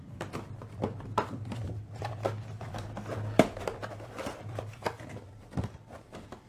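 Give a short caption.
Hands opening a Topps Chrome Black trading-card box: cardboard and plastic packaging crinkling and tearing, with scattered small clicks and rustles over a steady low hum.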